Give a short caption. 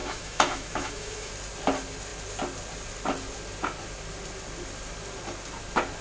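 Steel ladle tapping and scraping against a non-stick frying pan while spreading and rounding besan (gram-flour) cheela batter: irregular sharp clicks, with a faint sizzle of the batter cooking in butter underneath.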